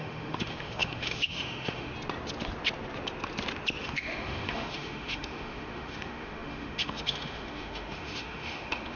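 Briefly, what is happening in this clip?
Tennis rally on a hard court: sharp racket-on-ball hits and ball bounces at irregular intervals, with shuffling footsteps.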